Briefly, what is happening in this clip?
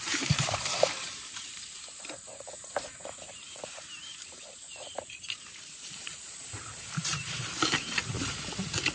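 Elephants browsing at close range: leafy branches rustling and twigs snapping as they are pulled and stripped, with irregular low thuds.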